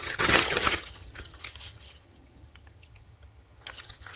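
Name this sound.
bubble mailer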